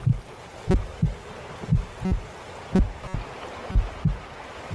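Low, heavy thumps in a steady heartbeat rhythm, coming in pairs about once a second, over a faint steady hiss.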